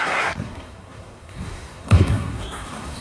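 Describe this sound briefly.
Table tennis ball being hit back and forth in a doubles rally: quick sharp pings of the ball off bats and table, echoing in a sports hall.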